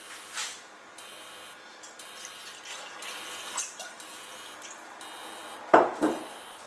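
Liquid poured from a small bottle into a ladle and tipped into a saucepan of sauce: faint trickling and dripping, with a short double splash about five and a half seconds in, the loudest sound.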